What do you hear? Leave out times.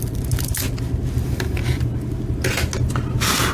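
Cracked glass digitizer of an LG Optimus L90 being pried and peeled off the phone's frame.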